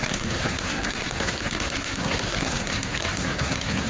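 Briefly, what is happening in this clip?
Steady rain falling, with a wood fire crackling in a fireplace: an even hiss scattered with many small pops and ticks.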